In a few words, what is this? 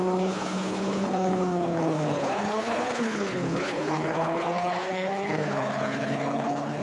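car engine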